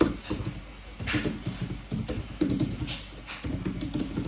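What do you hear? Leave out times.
Typing on a computer keyboard.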